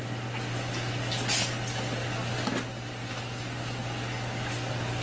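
A steady low hum with faint background noise over it and a brief hiss about a second in.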